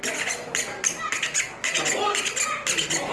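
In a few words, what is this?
güiro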